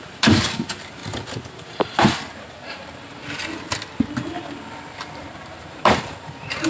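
Loose bricks and stones being shifted by hand, with three loud knocks about half a second, two seconds and six seconds in, and a few small clicks between them.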